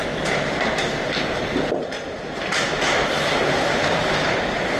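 Ice hockey play: skates scraping on the ice and sharp clacks of sticks and puck over a steady arena rumble, with the loudest crack near the end.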